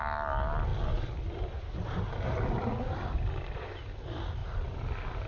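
A lion growling: one loud growl of under a second at the start, then quieter growls over a steady low rumble.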